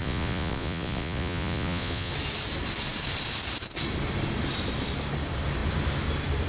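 Loaded railroad tank cars of an oil train rolling through a curve: a steady rumble of steel wheels on rail, with high-pitched wheel squeal from about one to four and a half seconds in, loudest in the middle.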